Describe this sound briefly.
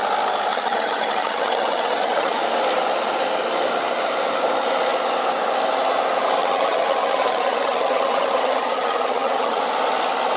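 Diesel tractor engine running steadily under load as the tractor churns through flooded paddy mud on cage wheels.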